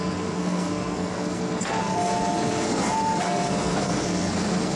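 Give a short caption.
MTR M-Train car interior: a steady hum of the car's motors and equipment.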